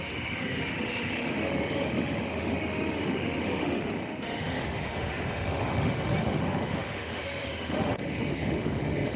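Steady rush of wind and engine noise from a moving motorcycle, heard from the seat of the bike.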